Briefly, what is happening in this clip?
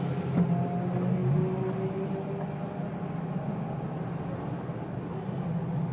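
Mazda RX-8's twin-rotor rotary engine idling steadily, heard from inside the cabin.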